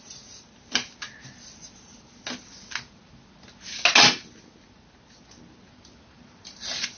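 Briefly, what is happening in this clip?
Paper and card being handled on a cutting mat, pressed along with a bone folder and by hand: scattered light rustles and taps.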